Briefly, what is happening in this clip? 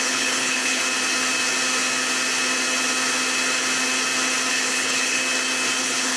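Countertop blender motor running steadily with a constant whine while it blends a spinach, mango and orange smoothie.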